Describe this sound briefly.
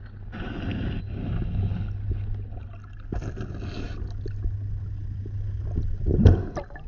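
Muffled underwater sound around the hull.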